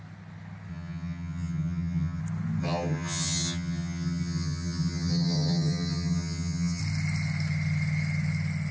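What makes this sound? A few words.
vehicle engine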